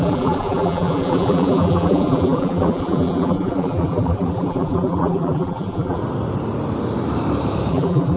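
Road traffic passing close by: a steady rumble of motorcycles and cars, swelling as vehicles go past a couple of times.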